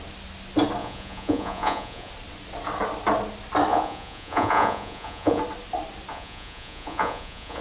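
Irregular light clicks and knocks, about one or two a second, of a tool being set down and shifted against a bandsaw's table while the saw's setup is checked.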